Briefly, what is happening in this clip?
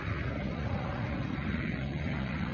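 Jet aircraft engines running: a loud, steady rumble with a hiss above it that swells and eases slightly.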